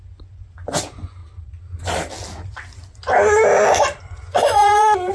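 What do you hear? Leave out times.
A baby coughing and fussing in short, separate bursts.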